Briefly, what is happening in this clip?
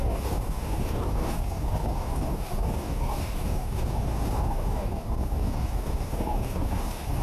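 Steady wind buffeting the microphone aboard a sailboat under way, with water washing along the hull.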